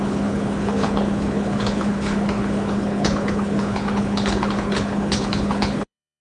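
Typing on a computer keyboard: irregular key clicks over a steady low hum, stopping abruptly near the end.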